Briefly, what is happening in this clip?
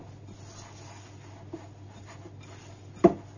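A mixing bowl knocking against the worktop as dough is kneaded by hand in it.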